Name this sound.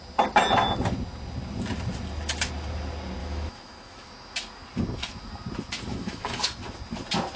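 knocks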